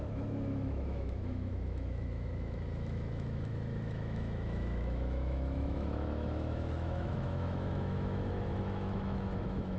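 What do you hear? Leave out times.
Suzuki V-Strom 650's V-twin engine pulling through a series of bends, its pitch rising and falling again and again as the rider opens and closes the throttle.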